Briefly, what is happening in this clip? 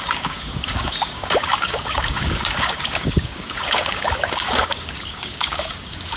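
Shallow muddy water sloshing and splashing as hands and knees work through it, with irregular wet slaps and small knocks.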